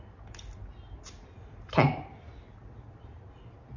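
Two short hisses from a small perfume sample spray vial, about half a second apart, in the first second and a half.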